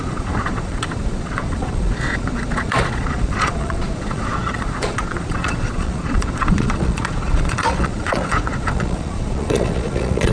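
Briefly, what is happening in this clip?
Scattered sharp clicks, taps and light metallic clinks of hand tools and small parts being handled during an air-conditioner fan motor repair, a handful of separate strikes at irregular intervals over a steady low hum.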